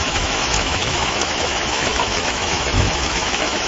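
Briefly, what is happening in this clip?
Steady hiss of heavy rain falling.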